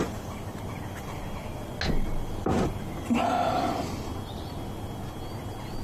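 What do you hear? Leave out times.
Hand tools working on the crankcase bolts of a motorcycle engine.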